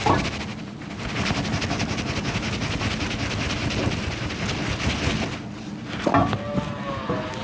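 Bronze propeller being worked off a tapered propeller shaft by hand: the hub scrapes and rattles on the shaft, then a sharp metal clunk about six seconds in sets the propeller ringing.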